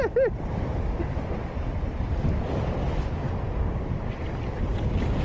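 Sea surf washing against a rocky shoreline, with wind rumbling across the microphone; a steady noise with no distinct events.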